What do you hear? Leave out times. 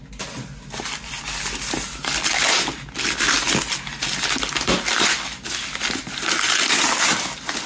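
A plastic mailer bag and brown paper wrapping being torn open and crumpled by hand.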